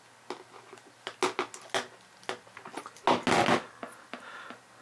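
A small socket ratchet clicking in short, uneven runs as it tightens the nozzle on an Anycubic Vyper hotend, then a louder cluster of metal knocks a little after three seconds in.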